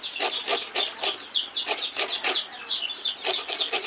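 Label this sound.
leaf cutting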